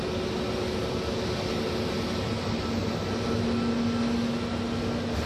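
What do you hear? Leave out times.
Jet engines of a taxiing Airbus A320-family airliner at idle thrust: a steady rush with several faint whining tones held through it.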